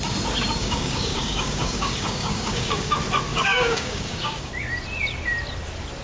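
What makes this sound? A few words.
chicken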